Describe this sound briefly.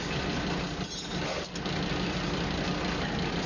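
Metal-forming press machinery running with a steady mechanical hum, its drive running continuously while steel blanks are loaded into the die.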